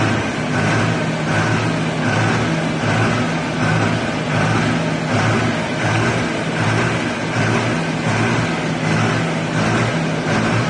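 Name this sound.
tractor engine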